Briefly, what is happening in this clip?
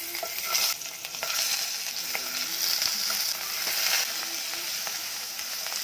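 Dried salted fish (tuyo) sizzling in hot oil as the pieces are laid into the pot with metal tongs.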